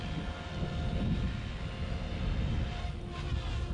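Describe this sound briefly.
Electric RC helicopter, an OMPHOBBY M4 Max, in flight: its motor and rotor blades whine steadily, the pitch wavering up and down as it manoeuvres.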